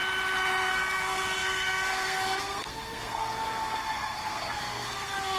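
Electric radio-controlled racing boat's motor running at speed: a steady high whine with overtones. A little past halfway the whine grows quieter and rises slightly in pitch, with one sharp click, then drops back to its first pitch near the end.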